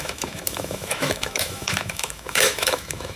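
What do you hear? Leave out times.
Needle-nose pliers clicking and scraping against a metal binder ring mechanism while its cap is prised off.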